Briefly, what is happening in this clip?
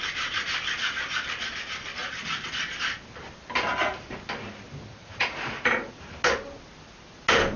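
Blacksmith's hand hammer striking a red-hot forged felling axe head on the steel anvil, working it to final shape. After a few light taps.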